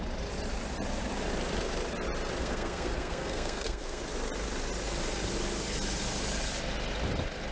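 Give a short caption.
Scania truck's diesel engine idling steadily.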